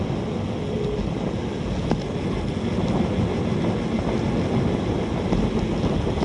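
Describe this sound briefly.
Wind rushing over the microphone of a camera on a road bike descending at about 30 mph, a loud steady roar.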